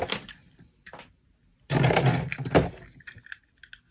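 Plastic blister packaging crackling and cracking as it is popped open, followed by a few light clicks of the plastic parts being handled.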